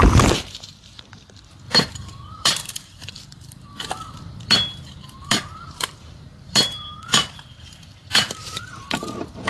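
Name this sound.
clicks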